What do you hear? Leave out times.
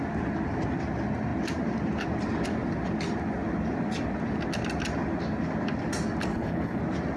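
Steady low background rumble.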